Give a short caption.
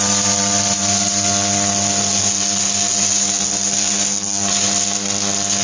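Solid-state Tesla coil in continuous-wave mode, its arcs buzzing steadily at the 100 Hz ripple of the unfiltered full-wave-rectified mains feeding it.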